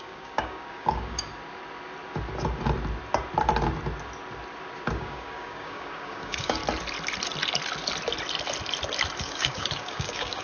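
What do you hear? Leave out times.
Several separate knocks and thumps.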